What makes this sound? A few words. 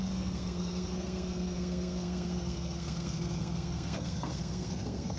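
armoured car engine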